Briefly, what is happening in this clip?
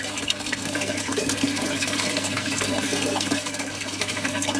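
Aquarium filter outflow splashing and gurgling steadily into shallow tank water, the falling streams churning up bubbles, over a steady low hum.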